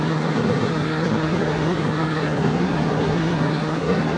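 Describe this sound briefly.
Cessna 140's four-cylinder piston engine and propeller running at a steady, unchanging drone.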